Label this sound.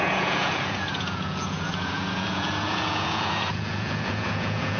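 military vehicle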